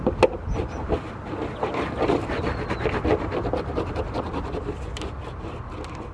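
Surf wax being rubbed onto a surfboard deck in quick, irregular strokes: a steady scratchy rubbing that fades away near the end.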